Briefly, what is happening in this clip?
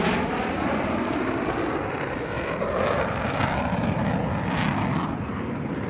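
F-16 fighter jet flying past overhead.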